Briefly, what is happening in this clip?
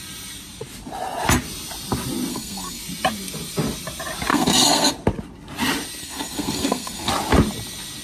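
Parts of a Zebra ZT410-series label printer being handled during an RFID kit install.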